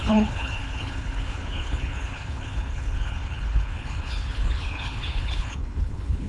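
Outdoor ambience: a few short, high bird calls over a steady low rumble. The background changes abruptly about five and a half seconds in.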